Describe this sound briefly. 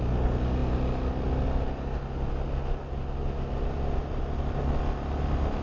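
BMW motorcycle engine running steadily under way, heard from an on-bike camera with heavy wind rumble on the microphone.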